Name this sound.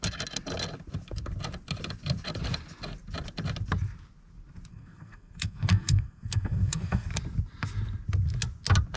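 ratchet wrench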